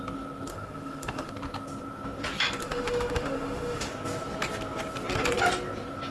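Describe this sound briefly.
Computer keyboard typing: scattered, irregular keystrokes while code is edited, over a faint steady hum.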